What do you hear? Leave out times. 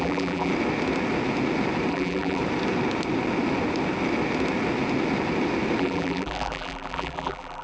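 Campfire burning: a steady rush of flames with a few sharp crackles and pops.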